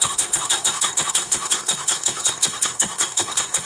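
Stuart 5A model steam engine running on compressed air, with a rapid, even clicking beat of about nine a second from the engine and the lubricator's ratchet-and-pawl drive. The lubricator is still not working right: the pawl is not driving the ratchet reliably.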